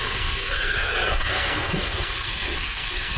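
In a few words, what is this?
hiss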